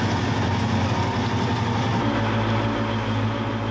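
M2 Bradley Fighting Vehicle's diesel engine idling steadily, its low note shifting about halfway through.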